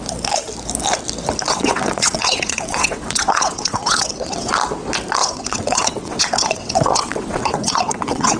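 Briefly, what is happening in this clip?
Close-miked eating of popping-candy cotton candy.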